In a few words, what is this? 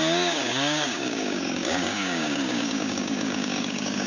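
chainsaw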